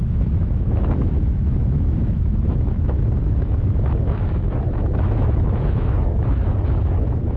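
Wind buffeting the microphone of a scooter riding at highway speed: a steady low rush with brief gusts every second or two.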